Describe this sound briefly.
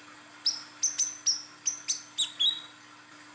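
Female brown-throated sunbird calling: quick clusters of two to six short, sharp, high chirps, each sweeping downward, repeated over and over with short pauses between clusters. A faint steady low hum lies underneath.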